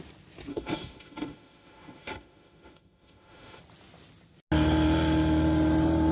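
Soft rustling and small clicks of clothing and reed stems brushing as a hunter moves through tall reeds. About two-thirds of the way in, the sound cuts abruptly to a small boat's motor running loud and steady at an even pitch.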